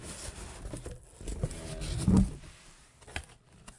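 Cardboard shipping box being opened by hand: the flaps rustle and scrape, with a loud thump a little over two seconds in and a single click near the end.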